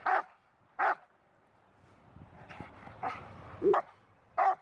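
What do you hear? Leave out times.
Rottweiler barking at a decoy during protection work.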